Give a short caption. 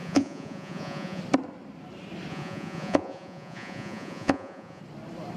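Large curved knife chopping through giant trevally fillets into a wooden chopping block.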